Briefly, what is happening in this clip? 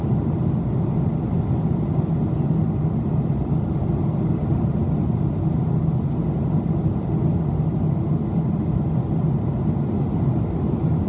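Steady cabin noise inside a Boeing 777-200 airliner in flight: a constant low drone of the jet engines and rushing air that does not change.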